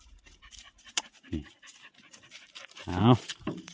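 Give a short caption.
A dog panting close to the microphone, amid faint crackling of dry leaf litter.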